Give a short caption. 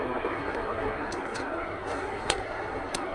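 Airbus A220-300's Pratt & Whitney PW1500G geared turbofan engines running at low taxi power, a steady even noise, with scattered sharp clicks over it.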